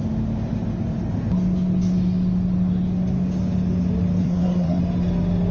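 Bus engine and gearbox running under way, heard from inside the passenger saloon: a loud steady low drone that drops a step in pitch about one and a half seconds in, with fainter tones rising in pitch after it. The sound is taken by the uploader as not right, a suspected engine or gearbox problem.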